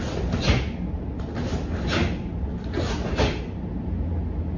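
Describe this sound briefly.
Quick swishing snaps of a karate gi's sleeves and jacket as fast punches and blocks are thrown.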